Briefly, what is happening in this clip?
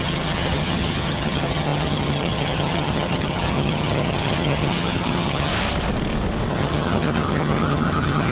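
Onboard sound of an 18 hp super kart's engine running hard at speed through a lap: a loud, steady engine drone.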